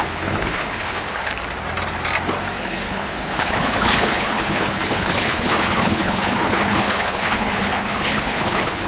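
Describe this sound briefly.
Four-wheel-drive truck driving a muddy, water-filled trail: the engine running steadily under the hiss and splash of tyres through mud and water.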